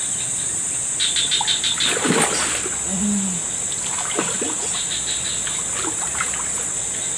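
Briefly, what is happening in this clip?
Insects droning steadily and high in pitch.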